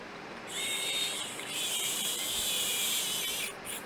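A high-pitched hiss with a whistling edge starts under a second in and stops about three seconds later, followed by a short second puff.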